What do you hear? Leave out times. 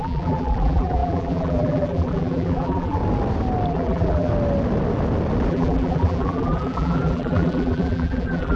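Steady rush of wind and engine noise from a police escort motorcycle on the move.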